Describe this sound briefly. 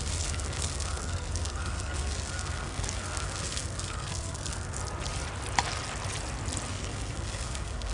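Marinated beef short ribs (LA galbi) sizzling steadily on a hot cauldron lid, over a low rumble.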